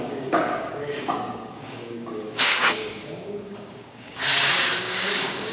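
Compressed air hissing in blasts from a blow-gun nozzle pressed onto a port of a BMW diesel oil-to-coolant heat exchanger being pressure-tested at around 5 bar. There is a brief loud blast about two and a half seconds in and a longer one near the end.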